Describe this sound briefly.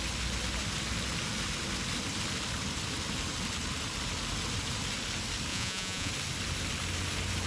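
Ground-level plaza fountain jets spraying and splashing onto wet cobblestones: a steady hiss of falling water.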